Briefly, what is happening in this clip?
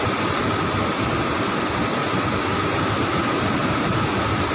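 Train being washed: a steady rush of spraying water with a constant high whine from the machinery.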